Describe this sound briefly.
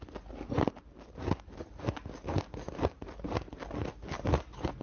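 Close, crisp crunching and biting as mouthfuls of shaved ice are chewed, in many quick irregular cracks.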